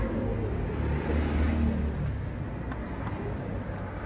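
A steady low rumble of a motor vehicle, swelling briefly about a second in, with two light clicks as a T-handle socket wrench turns a bolt on a scooter's plastic CVT cover.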